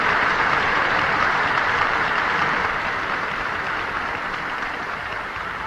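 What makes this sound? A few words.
applause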